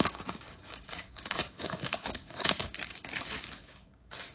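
A Magic: The Gathering booster pack's foil wrapper being torn open and crinkled by hand: a run of irregular crackling rips that dies away at about four seconds in.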